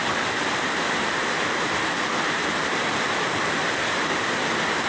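Muddy floodwater rushing past in a steady, unbroken torrent.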